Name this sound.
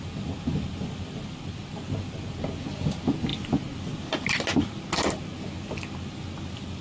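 makeup handling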